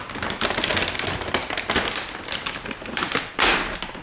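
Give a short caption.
Plastic bag of Oreo O's cereal crinkling and rustling as it is handled and opened, and dry cereal rattling into a ceramic bowl, with dense fine ticking of small pieces.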